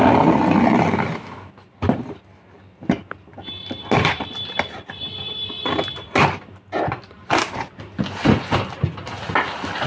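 Scissors slitting the packing tape along the seam of a cardboard box, starting with a loud scraping slice about a second and a half long, then scattered clicks and taps as the blade and the cardboard are handled.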